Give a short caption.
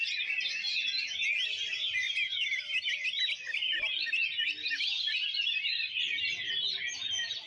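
Many caged cucak ijo (green leafbirds) singing at once in a contest, a dense unbroken chorus of overlapping high chirps and trills.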